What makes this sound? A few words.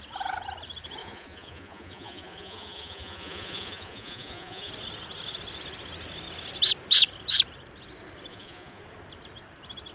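duckling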